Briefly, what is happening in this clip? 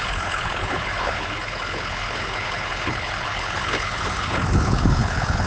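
Ford F250's 6.0-litre turbo-diesel V8 idling steadily, with a few short clicks and knocks from someone moving around the truck and climbing into the cab.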